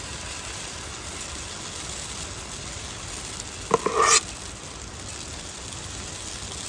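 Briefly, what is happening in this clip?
Hot oil sizzling steadily in a black griddle pan on a camp stove as pancake batter is ladled in.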